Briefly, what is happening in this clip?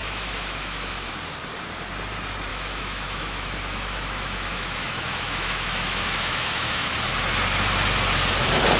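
A vehicle driving on a snowy off-road track.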